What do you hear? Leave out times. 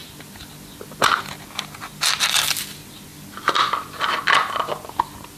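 Metallic foil confetti crinkling and crunching under hands, in a string of short, sharp bursts.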